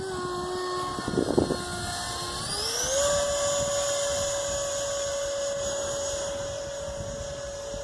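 Model jet's E-flite Viper 70 mm electric ducted fan on 6S whining in flight, its pitch rising smoothly about two and a half seconds in as the throttle is opened, then holding steady. A brief low rumble, like wind on the microphone, comes about a second in.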